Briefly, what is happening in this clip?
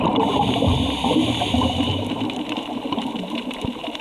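A scuba diver breathing through a regulator underwater.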